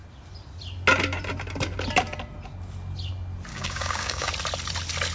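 Water pouring and splashing: a splashy run starts about a second in, then a steady stream of water from about four seconds on. Birds chirp in the background.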